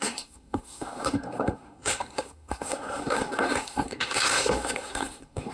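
Cardboard toy-packaging insert being handled as small plastic accessories are worked free from it: rustling and scraping of card, broken by sharp clicks and snaps, the loudest about half a second, two and three and a half seconds in.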